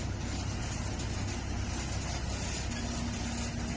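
A vehicle's engine running steadily, heard from inside the cabin as it drives through floodwater, under a constant rush of noise. A faint steady hum joins about three seconds in.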